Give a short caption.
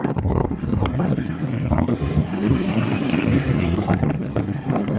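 Loud wind buffeting the microphone on a moving motorbike.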